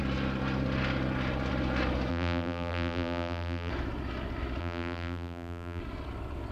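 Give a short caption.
Focke-Wulf Fw 44 J Stieglitz biplane's seven-cylinder Siemens-Halske Sh 14 radial engine and propeller droning steadily in flight.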